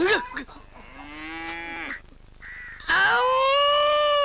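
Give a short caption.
A man wailing in comic crying.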